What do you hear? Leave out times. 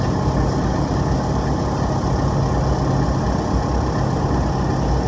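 JLG telehandler's diesel engine running steadily as its boom lifts a car.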